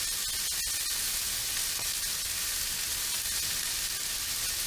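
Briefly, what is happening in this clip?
Meat and onions sizzling in a nonstick frying pan on a single-burner butane camp stove, a steady hiss. A few brief knocks stand out.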